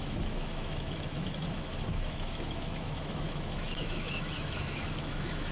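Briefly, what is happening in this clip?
Steady rain and a boat's outboard idling, with a spinning reel cranked in short spells several times as a hooked fish is reeled in on a bent rod.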